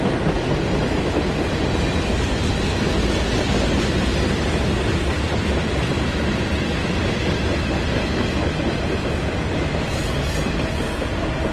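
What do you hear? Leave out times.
Freight train rolling past, its cars' steel wheels running steadily on the rails.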